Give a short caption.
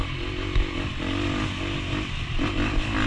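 KTM 250 EXC-F's single-cylinder four-stroke engine revving up and down as the bike accelerates and shifts, heard close up from a camera mounted on the bike, with scattered knocks from the bike running over rough dirt.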